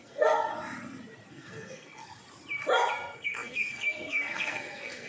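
A dog barking twice, about half a second in and again about three seconds in. From the second bark on, a high, rapidly repeated chirping runs alongside, about four notes a second.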